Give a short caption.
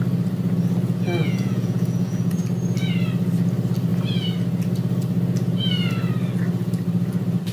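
Short, high, falling animal calls in quick runs of three or four, repeated several times over a steady low hum.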